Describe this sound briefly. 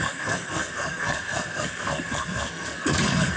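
Heavy diesel engine of a backhoe loader running steadily with a regular throb.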